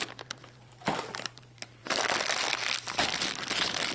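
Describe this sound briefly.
Black foil blind-box bag crinkling and tearing as hands rip it open.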